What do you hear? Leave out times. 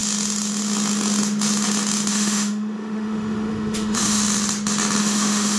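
Millermatic 211 MIG welder laying a bead.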